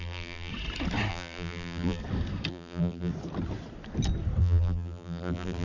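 Wind buffeting the microphone and water sloshing against a boat's hull, an uneven low rumble, with a few light clicks.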